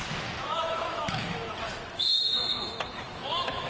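Indoor soccer play in a large hall: players' shouting voices and the thud of the ball being kicked and hitting the walls. A brief high steady tone sounds a little past halfway.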